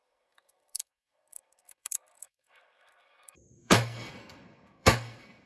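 A few light clicks and knocks as the shotgun is picked up and shouldered, then three shots from a Stoeger M3000 12-gauge semi-automatic shotgun a little over a second apart, each with a decaying echo. The shotgun is firing heavy hunting loads to break in its action.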